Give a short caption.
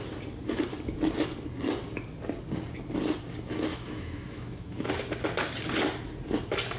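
A person chewing crunchy crackers with turkey and cheese in quick mouthfuls, with irregular crackling crunches. There are light clicks and rattles from the plastic Lunchables tray being handled.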